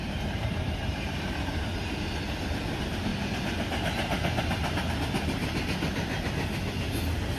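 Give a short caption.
Double-stack intermodal train's loaded well cars rolling past: steel wheels on the rails give a steady rumble.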